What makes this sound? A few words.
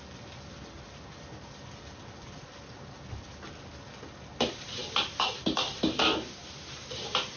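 wok and ladle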